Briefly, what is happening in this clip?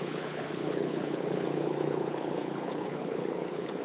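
A distant engine drone over steady outdoor background noise.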